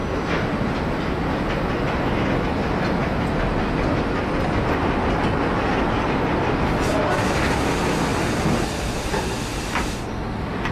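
Car assembly-line factory noise: a steady machinery din with scattered clanks. A hiss runs from about seven to ten seconds in, and a sharp click comes about ten seconds in.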